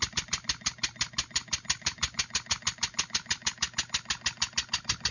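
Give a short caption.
Small single-cylinder model engine running.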